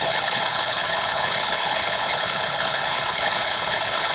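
Ceado E37j espresso grinder's 64 mm burrs grinding a timed double dose of coffee: a steady grinding whir that cuts off suddenly near the end as the dose timer stops the motor.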